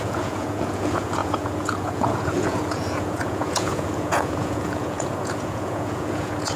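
People eating by hand: close mouth sounds of chewing, with a few short, sharp lip smacks, over a steady background hiss and hum.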